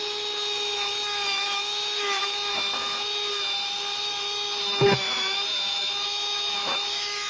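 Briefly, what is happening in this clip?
1/8-inch air micro die grinder with a diamond bit running at high speed, grinding old caulking out of screw heads: a steady high whine that eases off, runs up loud again.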